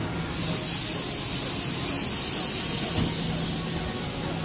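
Compressed air venting with a sudden loud hiss from the standing Standard Gauge Railway passenger train, starting about half a second in and fading near the end, over a steady low hum.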